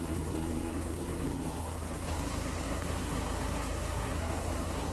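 Twin engines of a truck-mounted high-pressure sewer jetter running steadily while the jet sprays, an even low drone with a steady hiss over it.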